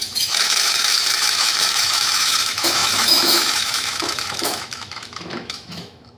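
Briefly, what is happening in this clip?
Nerds candies pouring out of their small box into a plastic bowl.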